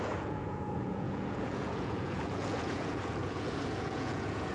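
A large jet airliner climbing overhead, a steady rumble, over the wash of small waves and wind on the microphone.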